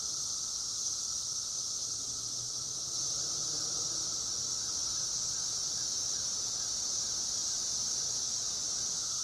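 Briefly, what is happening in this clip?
Chorus of Brood X periodical cicadas.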